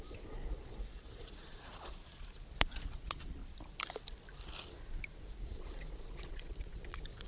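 Small water splashes and sloshing with scattered handling clicks as a tilapia is put into a floating keepnet; one sharp click about two and a half seconds in.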